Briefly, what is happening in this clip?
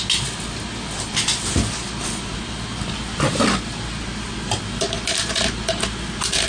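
Irregular clicks, knocks and rustles as the hard plastic parts of an electric egg boiler (egg tray, clear dome lid) are lifted out of a cardboard box and fitted together.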